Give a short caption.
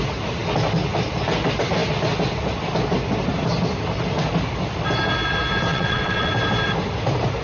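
Train running: a steady rumble with continuous clickety-clack of wheels over rail joints.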